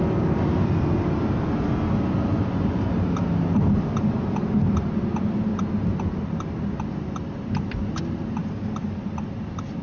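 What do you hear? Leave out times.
2018 Audi R8 V10 RWS's 5.2-litre V10 heard from inside the cabin. Its note falls as the car eases off, runs lower while cruising.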